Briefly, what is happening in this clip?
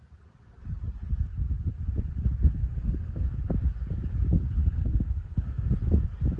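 Britânia desk fan running.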